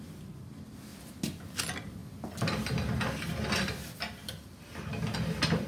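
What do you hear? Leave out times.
Alloy-steel Puckle revolving cannon worked by hand: the locking lever and revolving cylinder clack and scrape, metal on metal.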